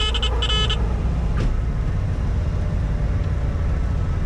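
Cabin sound of a 1966 Cessna 172's 180-horsepower piston engine running at low power during the rollout after landing, a steady low drone. A high buzzing tone sounds for about the first second, then cuts off.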